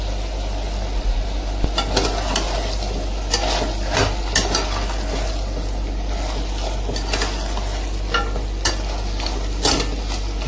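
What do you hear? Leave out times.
Steel spatula stirring and scraping mutton pieces in masala in a stainless steel pressure cooker, with scattered sharp clinks of the spatula against the pot over a low sizzle as the meat fries.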